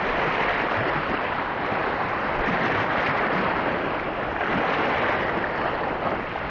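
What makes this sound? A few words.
surf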